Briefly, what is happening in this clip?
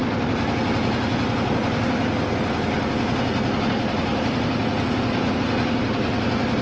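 A boat's engine running steadily, heard from on board: an even, unbroken drone with a strong low hum.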